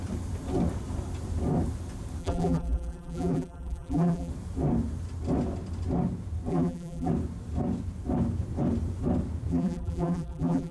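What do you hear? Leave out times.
Steam locomotive exhaust chuffing as the engine pulls away with the regulator open.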